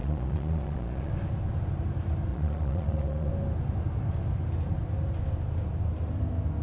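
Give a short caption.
Scania L94UB bus's rear-mounted diesel engine and driveline running while under way, heard from the rear seats: a steady low rumble with an engine note that rises and falls as it pulls and changes gear.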